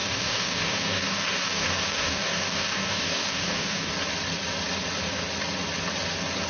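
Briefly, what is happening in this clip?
Chicken pieces sizzling steadily in a hot stainless steel stockpot.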